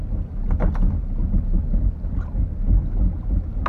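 Low rumble of wind on the microphone, with a few short knocks and clicks on a fibreglass boat deck about a second in and again near the end.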